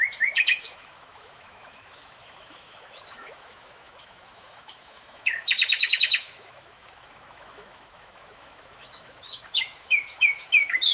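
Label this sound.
bird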